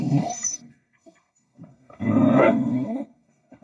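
A dog growls in three bouts, the middle one the loudest: it is growling at its own reflection in a mirror propped behind its food plate.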